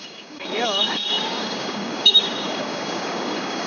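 Steady city street traffic noise from passing vehicles. About a second in there is a short wavering voice, and just past two seconds a brief high-pitched beep.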